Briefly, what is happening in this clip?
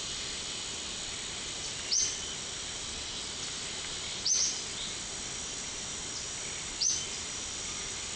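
Forest ambience: a steady high insect drone.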